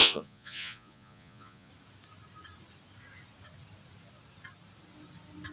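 A faint, steady high-pitched trill, with a short breathy burst at the very start and a fainter one about half a second in.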